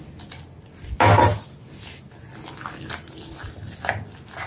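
Metal fork stirring and scraping a thick flour-and-water batter in a glass bowl, with faint scattered clicks against the glass and one louder clatter about a second in.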